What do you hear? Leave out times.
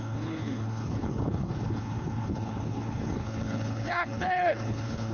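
Motorboat engine running steadily at cruising speed, with water rushing past the open wooden hull.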